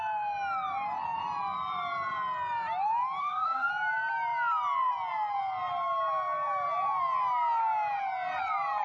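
Several ambulance sirens wailing at once from a convoy of ambulance vans, their rising and falling tones overlapping out of step with each other, over a faint low rumble of the vehicles on the road.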